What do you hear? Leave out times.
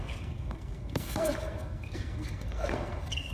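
Tennis ball being struck by racquets and bouncing on a hard court in a baseline rally.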